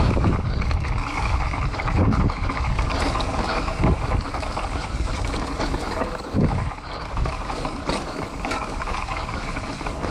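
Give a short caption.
Mountain bike being ridden down a dirt trail: wind rushing over the microphone, a steady low rumble, and frequent short knocks and rattles from the bike over rough ground.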